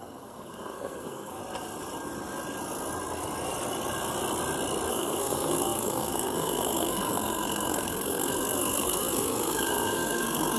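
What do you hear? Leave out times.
A Regner Konrad G-scale live-steam locomotive hauling a short train of open wagons runs past with a steady rush of steam and wheel noise.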